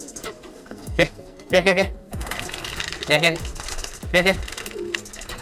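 Domestic pigeons cooing and wings fluttering as the birds come down to a man's hand, over his short repeated calls of "oke" coaxing them in.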